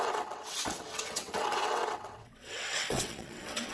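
Two Beyblade Burst spinning tops, Vanish Fafnir and Guilty Longinus, whirring and scraping across a plastic Beystadium floor. They clash with sharp clicks several times as they hit each other.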